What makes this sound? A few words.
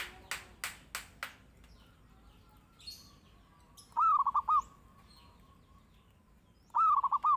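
zebra dove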